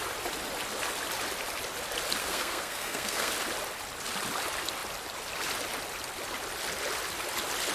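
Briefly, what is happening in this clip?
A steady, even rushing noise, swelling and easing slightly now and then, with no clicks, tones or voices.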